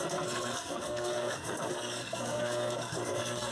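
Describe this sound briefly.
Electrolux LT15F top-loading washing machine agitating a load: water sloshing and churning around the agitator over a steady motor hum. The motor tone pulses on and off in a regular rhythm as the agitator swings back and forth.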